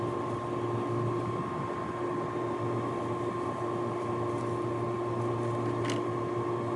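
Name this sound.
machine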